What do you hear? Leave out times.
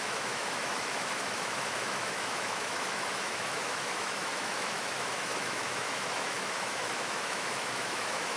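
Shallow mountain stream rushing over rocks, heard close: a loud, steady, unbroken water noise.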